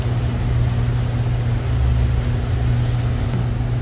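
Steady low mechanical hum with faint room noise.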